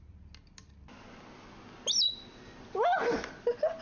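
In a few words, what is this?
parrot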